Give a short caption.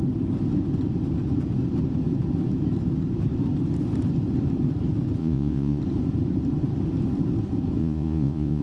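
Boeing 777 cabin noise on the ground: a steady low rumble of the engines and the wheels rolling on the tarmac.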